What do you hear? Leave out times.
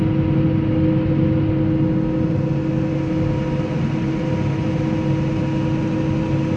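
New Holland T6.180 tractor running at steady revs with the PTO engaged, driving the slurry tanker's spreading pump. A constant mechanical drone with a steady hum, heard from inside the cab.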